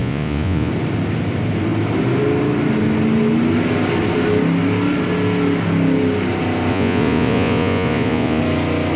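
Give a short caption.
363 cubic-inch Ford small-block stroker V8 with FAST EFI running under load on an engine dyno. It runs loud and steady at speed.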